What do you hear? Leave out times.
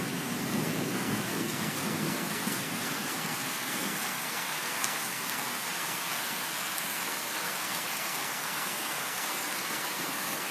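Heavy summer downpour hissing steadily, with rolling rumbles of thunder.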